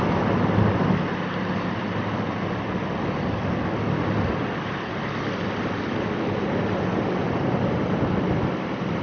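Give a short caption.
Car driving through deep floodwater, water rushing and spraying against it loudly.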